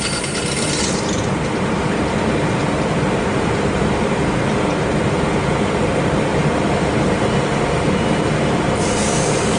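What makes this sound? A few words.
grinding machine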